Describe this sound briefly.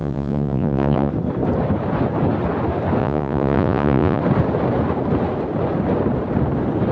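Wind rushing over the microphone of a camera on a moving vehicle, with road noise underneath.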